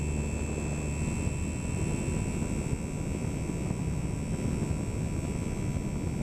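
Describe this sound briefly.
Electric motor and propeller of a HobbyZone Super Cub radio-control plane running under power, heard from a camera mounted on the plane: a steady high whine over the rush of wind on the microphone.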